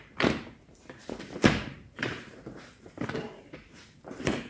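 Several knocks and thumps at uneven intervals, about five, close to the microphone.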